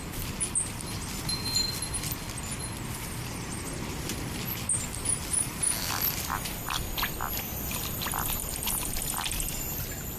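Nature ambience of frogs croaking in short, repeated calls, mostly in the second half, over a steady hiss with scattered high chirps.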